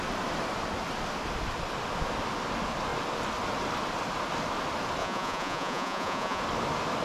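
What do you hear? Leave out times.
Steady rush of fast-flowing stream water.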